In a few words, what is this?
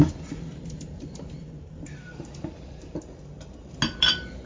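soldering iron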